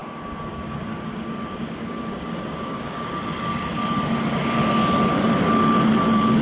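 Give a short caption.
Mandarin Airlines ATR 72-600 turboprop on final approach, flying low overhead with its Pratt & Whitney PW127 engines and six-blade propellers running.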